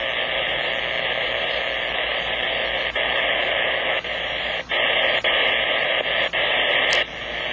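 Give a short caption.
Power-line interference heard as a loud, steady static hiss through a Kenwood HF transceiver's speaker in AM mode. Its level drops abruptly several times as the radio is switched between bands.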